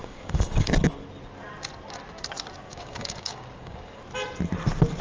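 Plastic dolls handled and knocked about close to a laptop microphone: a few loud knocks in the first second and again near the end, scattered clicks between, and a short pitched sound about four and a half seconds in.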